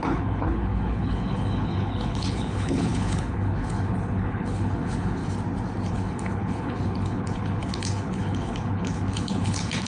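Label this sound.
plastic film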